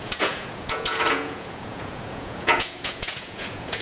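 A few faint scrapes and clicks from a steel tape measure as it is pulled out and laid across the rim of a metal mixing bowl, over a steady background hiss.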